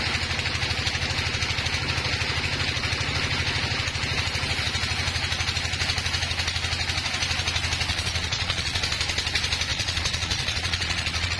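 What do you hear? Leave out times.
Sawmill band saw running steadily while sawing a beam of very hard timber: a constant low hum with a steady hiss above it, unbroken throughout.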